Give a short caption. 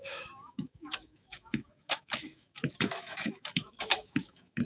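Traditional bows being shot along a line of archers.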